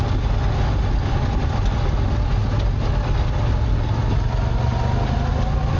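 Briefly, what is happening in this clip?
Racing lawn mower's Briggs & Stratton twin-cylinder engine running steadily as the mower drives along, with a faint higher whine above it that drifts a little in pitch.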